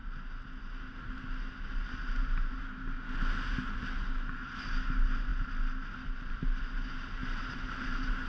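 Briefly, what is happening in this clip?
Skis sliding over packed snow, with wind buffeting the camera's microphone.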